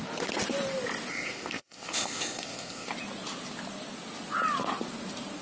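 A few light knocks and rustles in the first couple of seconds, with the sound cutting out for a moment just before two seconds in. A short, falling bird call comes nearly five seconds in, over a faint steady high whine.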